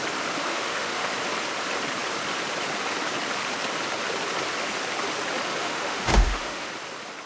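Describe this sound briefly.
Steady rushing of a small waterfall and stream.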